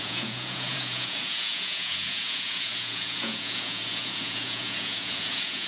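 Glass crusher machinery running: a steady low hum with a hiss over it, the hum cutting out for about a second roughly one and a half seconds in and then coming back at a slightly different pitch.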